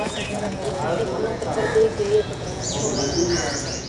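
Ambient outdoor sound with faint chatter of people in the background and birds chirping. Near the end comes a quick run of high, falling chirps, several a second.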